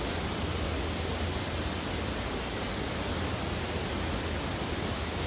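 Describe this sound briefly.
Steady rushing of a fast-flowing river current, an even roar of water that doesn't change.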